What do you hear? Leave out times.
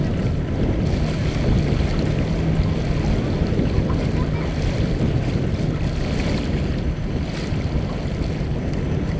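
Wind buffeting the microphone over the rush of water along the hull of a Mumm 36 sailboat under sail.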